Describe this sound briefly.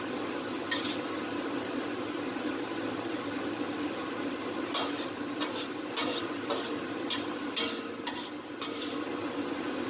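A metal spatula scraping and clinking against a wok and a plate as a stir-fry of tempe, chicken gizzards and long beans is served out, a dozen or so sharp clinks at irregular moments. A steady hiss runs underneath.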